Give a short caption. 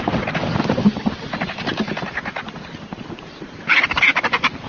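Vultures calling.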